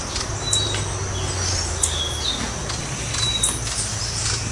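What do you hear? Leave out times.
Forest ambience: scattered short, high bird chirps, many falling in pitch, over a steady high-pitched tone and a low rumble.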